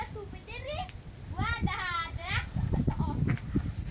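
Indistinct voices, among them a high, child-like call that rises and falls near the middle, with scattered low knocks.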